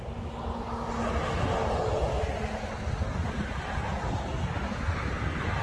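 Wind buffeting the microphone, with a steady noisy rush that picks up about half a second in.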